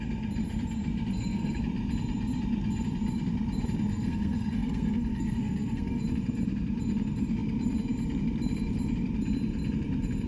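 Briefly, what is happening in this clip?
A 7½-inch gauge live steam locomotive running toward the microphone and past close by.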